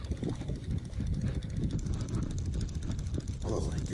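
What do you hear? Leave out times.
Wind buffeting an action camera's microphone: a steady, loud low rumble.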